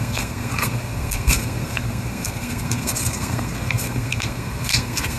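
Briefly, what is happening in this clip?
A sheet of origami paper being folded and creased by hand: faint, irregular crackles and sharp little paper snaps as the folds are worked and pressed, a few of them louder than the rest.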